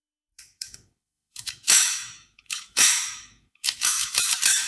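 Metallic clicks and clacks from a Raptor .32 bore pistol as its slide and parts are worked by hand: a few faint clicks, then two sharp clacks about a second apart, then a quick run of clacks near the end.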